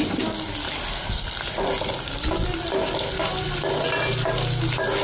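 Sliced onions and cumin seeds sizzling in hot oil in a metal pot. A steel ladle stirs them, scraping and knocking against the pot several times.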